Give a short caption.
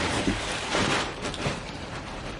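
Plastic mailer bags and tissue paper crinkling and rustling as they are handled and pulled out of a cardboard box. There are scattered sharp knocks.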